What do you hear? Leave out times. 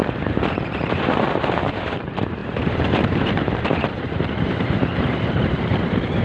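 Wind buffeting the microphone of a camera held above the roof of a moving car, over the car's engine and tyre noise at road speed.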